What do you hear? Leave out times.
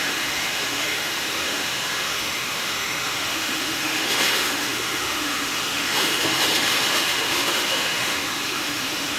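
Xiaomi Mi robot vacuum running, its suction fan and brushes giving a steady whirring hiss as it sweeps up scattered rolled oats and powder from a hard floor, briefly louder now and then.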